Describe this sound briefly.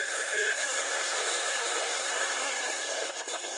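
Compact router running steadily while cutting into plywood, with a high whine.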